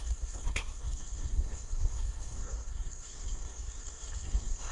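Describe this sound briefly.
A steady chorus of crickets, with irregular crunches and snaps of footsteps through leaf litter and brush and a low rumble underneath.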